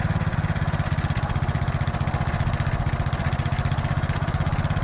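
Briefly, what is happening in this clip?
Vehicle engine idling steadily, heard close at the tailpipe as a rapid, even puffing of exhaust.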